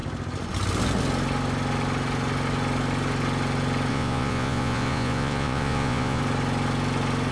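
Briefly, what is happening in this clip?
Small backhoe loader's engine running steadily while its hydraulics work the stabilizer legs and backhoe boom.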